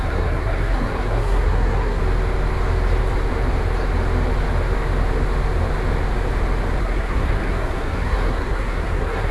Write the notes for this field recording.
Brown Line (Taipei Metro)from Zhongxiao Fuxing Station to Songshan Airport Station, Sony PCM D50 + Soundman OKM II